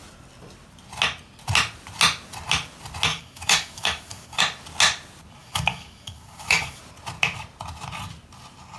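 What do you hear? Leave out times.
Kitchen knife chopping a dry, crumbly bubble bar into small pieces.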